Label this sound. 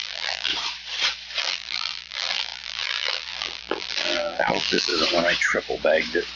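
plastic bag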